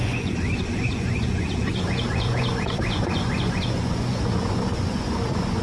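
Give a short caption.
Steady low hum of a rail maintenance-of-way machine's engine idling.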